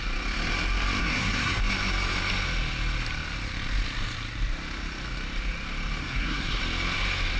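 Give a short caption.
ATV engine running with changing throttle, its pitch rising and falling as it rides. A rushing noise swells up several times over it.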